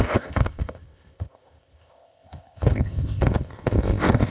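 Close-up handling noise: knocks, clicks and rubbing as gloved hands work on engine-bay parts right by the microphone. A short spell in the first second, then a louder, longer spell from about three seconds in.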